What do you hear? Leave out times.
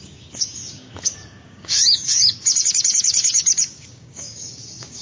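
Male olive-backed sunbird (sogon) singing hard in a cage.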